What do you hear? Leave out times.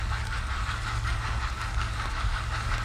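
Norfolk and Western steam train running on the rails: a steady low rumble.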